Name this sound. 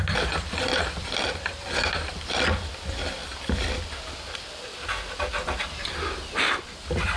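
woodworking tool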